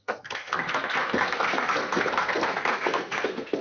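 Audience applauding: a dense patter of many hands clapping that starts abruptly just after the start and tails off near the end.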